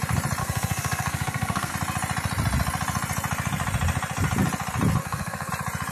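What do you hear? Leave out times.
Walk-behind rotovator's engine running with a rapid knocking beat as its tines till the soil, growing fainter as the machine moves away.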